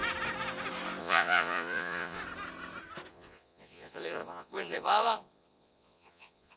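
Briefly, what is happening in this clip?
Several voices shouting and laughing.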